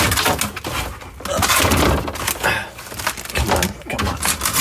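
Hands rummaging through a crowded refrigerator shelf: plastic food containers and packages knocking, clattering and rustling as they are shoved aside to reach a plastic milk jug, with a burst of louder clatter a little under two seconds in.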